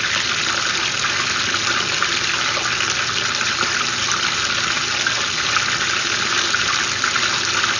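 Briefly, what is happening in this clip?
Chicken wing drumettes deep-frying in corn oil at around 350°F: a steady, dense sizzle with fine crackling.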